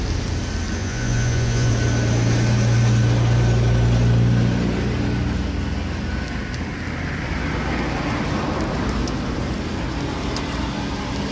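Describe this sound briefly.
Road traffic noise.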